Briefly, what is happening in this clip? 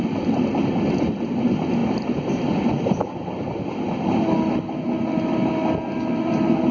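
Moving train heard from a carriage window: a steady rumble of the wheels on the track mixed with wind rushing past.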